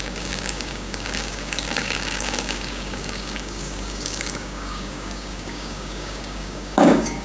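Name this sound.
pouring water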